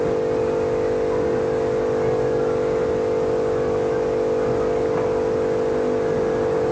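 Steady low hum, a few even tones held without change: electrical mains-type hum under quiet room tone.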